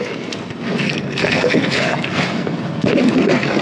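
Scattered small taps and knocks with light water sounds as a freshly caught crappie is handled, with a denser cluster of knocks about three seconds in.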